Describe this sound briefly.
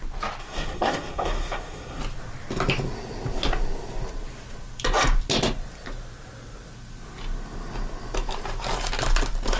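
A cardboard box of baseball cards being torn open by hand, in scattered short rips and rustles.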